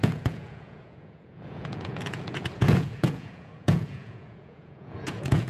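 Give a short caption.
Aerial fireworks shells bursting in three volleys of sharp bangs.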